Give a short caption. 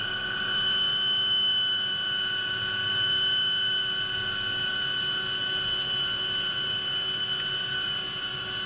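Hughes OH-6A helicopter's Allison T63 turboshaft and rotor running steadily, heard inside the cockpit: a constant high turbine whine in two pitches over a loud even rush.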